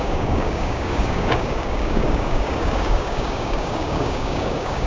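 Steady rush of water along the hulls of a sailing catamaran making about 9 to 10 knots under sail, mixed with wind buffeting the microphone.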